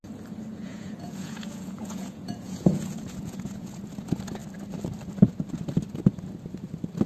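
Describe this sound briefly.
Soft, irregular thuds and pats of hands punching down and kneading pizza dough against a table, over a low steady hum.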